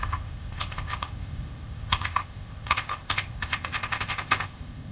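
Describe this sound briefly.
Typing on a Motospeed CK61 60% mechanical keyboard.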